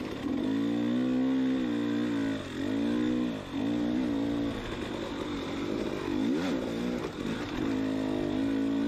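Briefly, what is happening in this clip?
Dirt bike engine revving up and down over and over as the rider works the throttle and gears.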